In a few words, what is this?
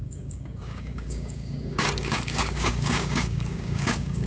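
fish trap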